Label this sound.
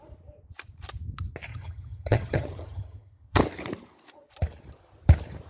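shotgun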